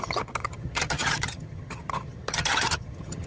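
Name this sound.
knocking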